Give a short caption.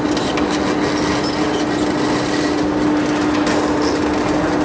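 Heavy-duty lathe turning a large steel rotor shaft with a cutting tool against the metal.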